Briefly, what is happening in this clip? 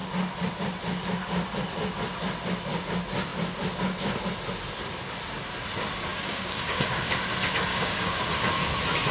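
A Southern Railway S100 class USA tank steam locomotive working a passenger train toward and past the listener.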